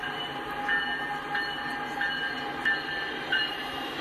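CSX freight train passing over a grade crossing: a steady rumble from the train, with a short high ringing tone and a small peak in loudness about every two-thirds of a second.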